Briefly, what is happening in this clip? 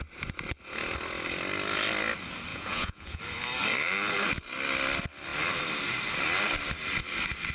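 Motocross dirt bike engine at race pace, heard from the rider's helmet: the revs climb and fall over and over as the throttle is worked, with many sudden short drop-offs where the throttle is chopped.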